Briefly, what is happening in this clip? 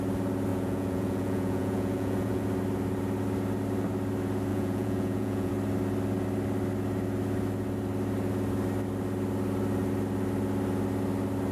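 A river tour boat's engine running steadily at speed, a loud low drone over the rush of the wake along the hull.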